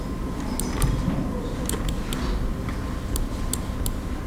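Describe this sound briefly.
Irregular clicking of a computer mouse and keyboard as someone works at a computer, over a low steady background hum.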